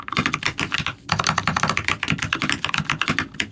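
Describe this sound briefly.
Fast, continuous touch-typing on a compact mechanical keyboard with Zealio V2 67g tactile switches, lubed with 205g0 and fitted with TX 0.125 films, under GMK ASCII doubleshot ABS keycaps.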